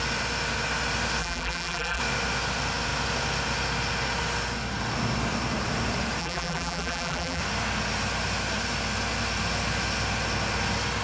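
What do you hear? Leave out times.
Bucket truck's diesel engine running with the hydraulic system powering the Altec aerial boom as it is raised and swung out: a steady drone with several held whining tones.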